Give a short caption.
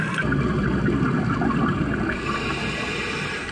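A scuba diver breathing through a regulator, heard underwater.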